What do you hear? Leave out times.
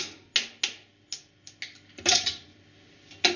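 Sharp metallic clicks and clinks of a screwdriver and pliers working the rusted clamp screw of a steel band on an old electric motor housing, twisting the screw until it shears and the band comes loose.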